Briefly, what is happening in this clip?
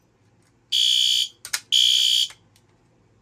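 Fire alarm horn strobe, set off by the manual pull station, sounding the temporal-three evacuation pattern.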